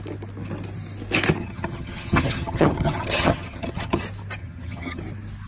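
Plastic wrapping and a cardboard box being handled, crinkling and rustling in a few short bursts near the middle, over a steady low hum.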